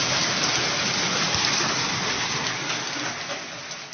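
Heavy rain mixed with hail, a dense steady hiss with scattered sharp ticks of stones striking. It grows quieter over the last second and a half.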